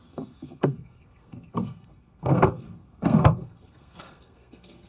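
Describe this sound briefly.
Wooden dresser being handled: a run of light wooden knocks.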